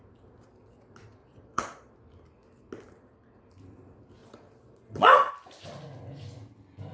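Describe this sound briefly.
A Shetland Sheepdog gnawing a hollow cow-horn chew, its teeth making scattered sharp clicks on the horn.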